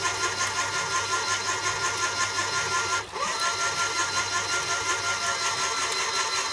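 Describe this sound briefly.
An engine running steadily at idle with a fast, even flutter.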